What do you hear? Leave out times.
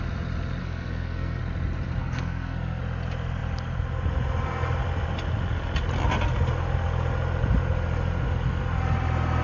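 Kubota L3901 compact tractor's diesel engine running steadily.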